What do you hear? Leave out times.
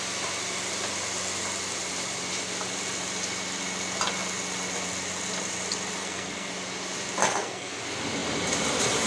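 A steady hum from the range with a few light clinks.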